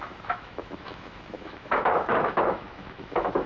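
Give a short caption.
A few sharp knocks and clatters.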